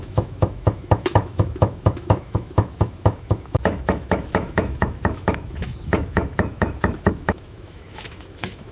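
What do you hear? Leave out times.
Cleaver chopping garlic on a wooden chopping board.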